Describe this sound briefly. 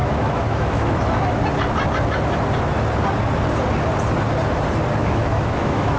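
Steady low rumble of a canal cruiser's engine running under way, with wind on the microphone.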